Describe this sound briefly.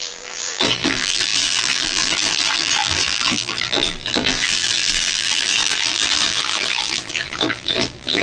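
Water running from a sink tap as a loud steady splash and hiss, with a few short breaks.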